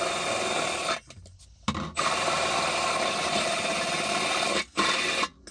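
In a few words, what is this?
drill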